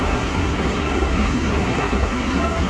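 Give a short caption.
Steady rush of air from the dash vents of a 1986 Mercedes-Benz 560SEL with the freshly recharged air conditioning running, over a low steady hum from the idling engine, with a faint steady whine.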